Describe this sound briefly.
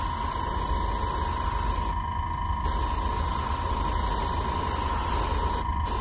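Badger Sotar 20/20 airbrush spraying a thin paint mix: a steady hiss of air with a steady high whine alongside.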